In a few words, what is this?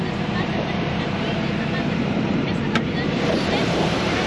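car engine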